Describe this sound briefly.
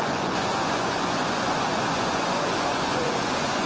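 Loud, steady roar of whitewater rapids.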